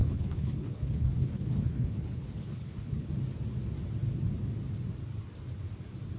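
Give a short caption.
Thunder over steady rain.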